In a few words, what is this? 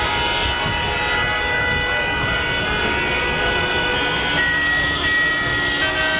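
car horn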